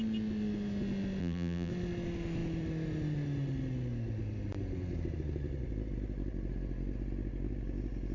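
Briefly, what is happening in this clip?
Motorcycle engine coming down from high revs.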